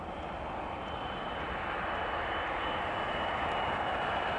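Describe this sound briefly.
Boeing 737-300's CFM56 turbofan engines on the landing roll.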